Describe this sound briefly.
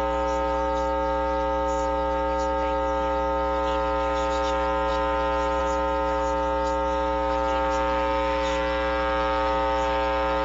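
Steady electrical mains hum: a faint, unchanging buzz made of many stacked tones.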